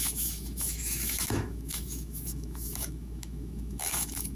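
Sealed foil trading-card packs rustling and crinkling as they are shuffled through in the hand, with a few short crackles and one louder crackle about one and a half seconds in.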